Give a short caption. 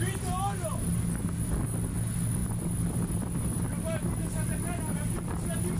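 Patrol boat's engines running with a loud, steady low drone.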